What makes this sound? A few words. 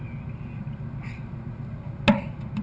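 sandbag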